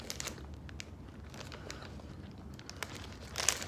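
Foil snack-bar wrapper crinkling faintly as it is handled and peeled back, a few scattered crackles with a louder burst near the end.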